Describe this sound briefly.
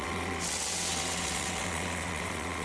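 Daewoo S55V mini excavator's diesel engine running steadily as the boom and bucket are worked, with a hydraulic whine that comes and goes as the controls are moved. A few sharp clanks from the bucket and linkage and a brief hiss are heard along the way.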